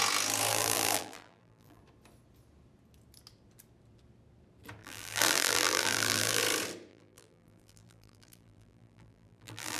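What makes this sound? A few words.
impact driver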